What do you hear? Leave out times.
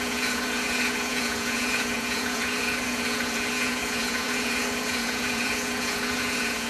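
Steady whirring of a film projector's motor and mechanism running a silent home movie, an even mechanical hum that does not change.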